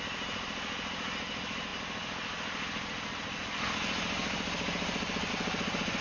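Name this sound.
band saw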